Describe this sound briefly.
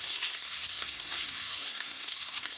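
Sliced onions sizzling as they fry in hot oil with whole spices in a pressure cooker pot, with a steel spoon clinking against the pot now and then as they are stirred.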